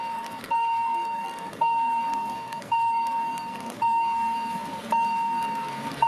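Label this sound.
crossing bell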